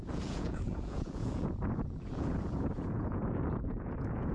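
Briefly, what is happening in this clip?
Wind buffeting the microphone: a steady, loud rumbling rush, with a few gusts of brighter hiss.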